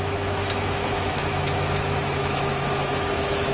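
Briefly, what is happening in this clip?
Steady cockpit hum and whine of a parked Boeing 737 Classic as the shutdown procedure begins. Over it, overhead-panel switches are flipped with sharp clicks: a few scattered ones.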